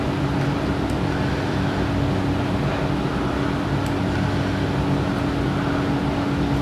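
Steady mechanical hum with one unbroken low tone.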